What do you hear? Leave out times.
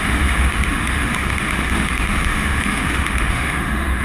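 Steady rushing wind noise on the microphone with tyre noise from a bicycle coasting along a tarmac lane.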